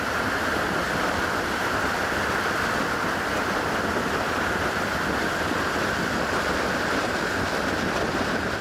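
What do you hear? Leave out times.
Passenger train coaches running at speed, heard from an open window: a loud, steady rush of wind over the microphone mixed with the rumble of the wheels on the rails.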